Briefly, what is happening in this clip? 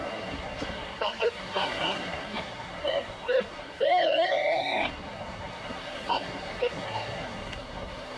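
Minelab Vanquish 540 metal detector sounding target tones: clusters of short beeps as the coil sweeps a dug hole.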